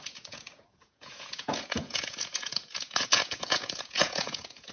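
Football trading card pack's wrapper being torn open and crinkled by hand: after a brief rustle and a short pause, a dense run of sharp crackles.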